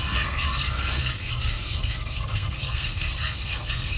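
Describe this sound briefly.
Steel vise jaw being lapped flat on a sharpening stone, rubbed in steady, repeated back-and-forth strokes that give a gritty scraping rasp.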